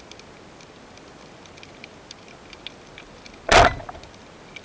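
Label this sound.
speargun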